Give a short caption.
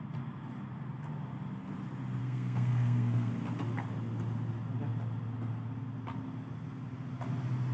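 Highway traffic going by.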